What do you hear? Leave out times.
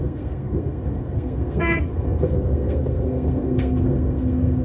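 Diesel railcar running along the line: a steady low rumble of engine and wheels on rail, with sharp clicks now and then.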